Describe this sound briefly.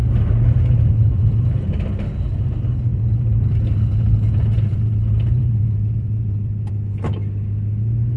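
Car engine running steadily with tyre and road noise, heard from inside the cabin of an older car while driving. A few sharp knocks cut through.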